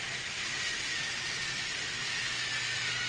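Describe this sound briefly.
Battery-powered TrackMaster toy train running on plastic track: a steady whirr of its small motor and gears.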